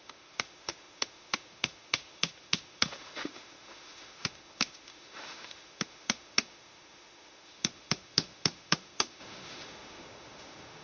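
Tent stake being hammered into hard dirt ground: runs of sharp strikes, about three a second, with short pauses between. The strikes stop near the end, and a soft steady noise is left.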